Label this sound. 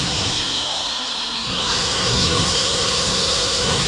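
drill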